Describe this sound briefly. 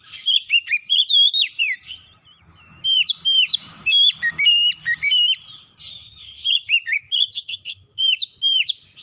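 Oriental magpie-robin (kacer) singing.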